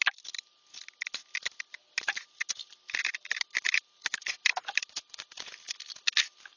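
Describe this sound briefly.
Clicks and knocks of a tape measure and tools being handled on a metal base plate on a workbench.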